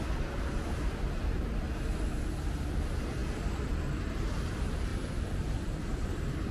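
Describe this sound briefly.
Steady city street ambience dominated by a low rumble of road traffic.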